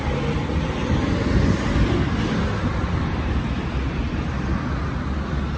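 Steady rumble of road traffic passing.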